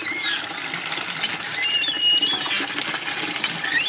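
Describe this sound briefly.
Cast-iron hand pump being worked by its handle.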